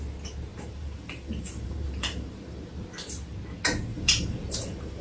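Metal chopsticks clicking and tapping against a plastic food container as kimchi is picked out: a scattering of short, sharp clicks at uneven intervals.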